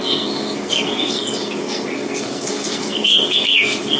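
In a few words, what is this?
songbird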